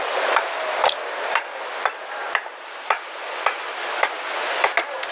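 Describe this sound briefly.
A small hatchet chopping along the edge of a wooden board held upright on a block.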